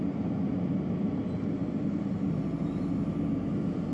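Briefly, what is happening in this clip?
JCB backhoe loader's diesel engine running steadily, a loud even drone that does not change while the bucket works.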